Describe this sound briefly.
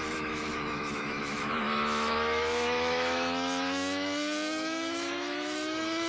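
Kawasaki KH-500 air-cooled two-stroke triple under way.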